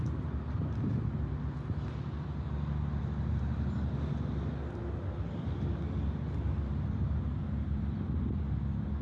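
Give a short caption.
A motor vehicle's engine running, a steady low hum.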